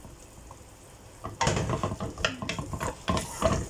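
Wooden spatula stirring freshly added diced potatoes, carrots and chicken in a nonstick frying pan: an irregular run of scraping strokes starting about one and a half seconds in.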